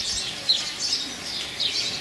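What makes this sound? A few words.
bird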